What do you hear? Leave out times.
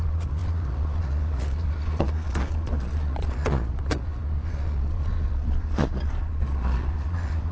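A steady low engine rumble runs under intermittent clicks, clanks and rattles of ratchet straps and scrap metal being handled on a loaded pickup.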